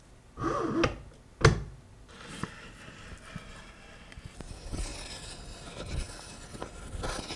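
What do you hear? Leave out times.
Clicks and knocks from a watchmaker's bench case press and case-back opener being handled and set up.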